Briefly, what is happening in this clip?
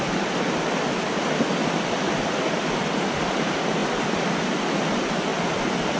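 A fast mountain trout creek rushing steadily over shallow riffles.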